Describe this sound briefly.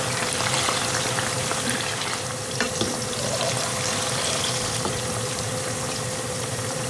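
Diced tofu frying in hot oil in a frying pan: a dense, steady sizzle and crackle, with the occasional scrape of a spatula turning the cubes.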